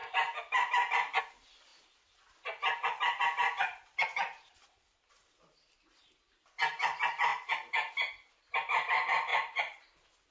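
Domestic white geese honking in rapid strings of calls, about six to eight a second, in bouts of a second or so with short pauses between.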